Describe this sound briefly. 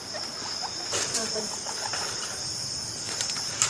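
Crickets chirping steadily in a high pitch.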